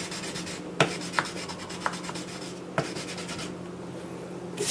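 Wooden block scrubbed rapidly back and forth with wet emery powder over a steel kitchen knife blade, a fast gritty rasping in runs, each opening with a sharp knock, abrading off rust and scratches to restore the whetstone-mark finish. The rubbing stops after about three and a half seconds, and near the end a water tap starts running.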